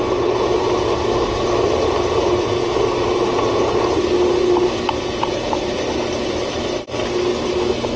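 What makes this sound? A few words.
lathe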